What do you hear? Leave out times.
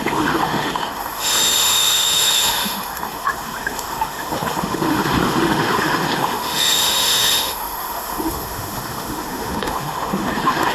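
A scuba diver's regulator breathing, heard underwater.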